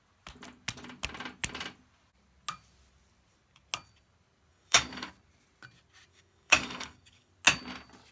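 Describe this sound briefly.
A handful of sharp knocks and clicks.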